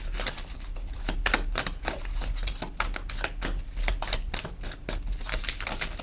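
Tarot cards being shuffled by hand: a steady run of quick, irregular clicks and slaps of card on card.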